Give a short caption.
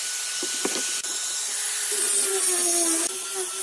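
Angle grinder with a sanding disc sanding a pine board: the motor's steady whine under the hiss of abrasive rubbing across the wood.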